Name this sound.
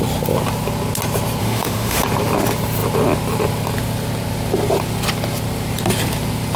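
footsteps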